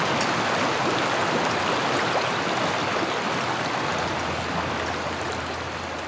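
Shallow stony river flowing over rocks, a steady rushing water sound, slowly fading out near the end.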